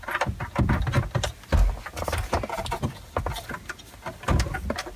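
Irregular clicks and knocks of plastic wiring connectors being unplugged from the back of a factory GM car radio and the radio unit being handled. There is one sharp click a little under two seconds in and another about a second before the end.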